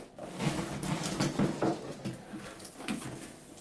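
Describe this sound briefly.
A large cardboard box and its cardboard packing being pulled off a boxed subwoofer: irregular scraping and rustling of cardboard with several knocks.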